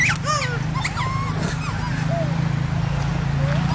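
Infant macaques giving short, rising-and-falling cries, several in quick succession in the first two seconds, then a few fainter ones. A steady low hum runs underneath.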